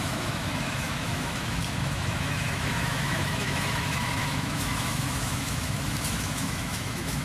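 Steady low rumble of a motor vehicle engine running, with a few faint crackles over it.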